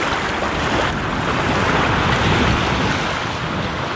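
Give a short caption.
Sea water rushing and splashing along the hull of a sailboat under way, with wind buffeting the microphone.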